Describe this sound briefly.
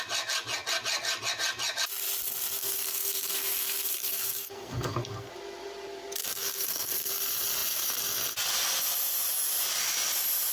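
Angle grinder with an abrasive disc grinding down weld on the body of an old vise, cutting in and out over several passes.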